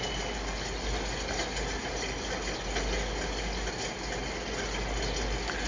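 Steady low background hum and hiss, room noise with no distinct event.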